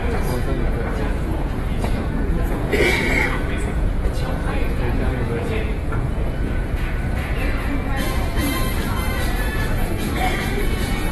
Taipei Main Station, Taipei city, Taiwan - SoundWalk